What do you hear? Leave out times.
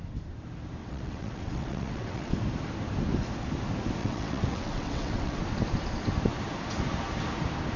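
Diesel locomotive hauling passenger coaches through a station: a steady low engine rumble with occasional faint clicks.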